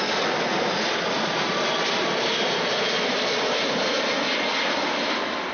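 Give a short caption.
Airbus A330-200 twin-jet airliner on final approach passing close by: engine rumble and rush growing louder, with high whining tones that slide slowly downward as it goes past.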